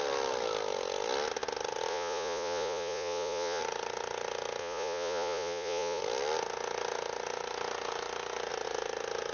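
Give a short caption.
Gas-powered ice auger's small engine running hard while it bores through lake ice, its pitch swelling and dipping again and again.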